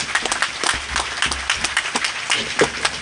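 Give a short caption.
A small crowd applauding.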